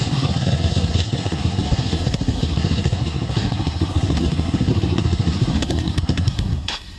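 Dirt bike engine running, dropping from riding speed to a low idle with each firing beat heard separately, then cut off with a sharp click about six and a half seconds in.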